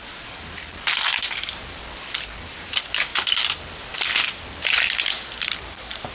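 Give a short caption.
Work boots stamping on a blue plastic toy gun, the plastic cracking and snapping under the treads. The sound comes in repeated short clusters of sharp crackles, with little thud.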